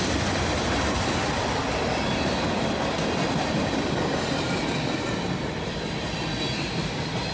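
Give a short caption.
Freight train cars rolling past close by: a steady rumble and clickety-clack of steel wheels on the rails, with faint high wheel squeal.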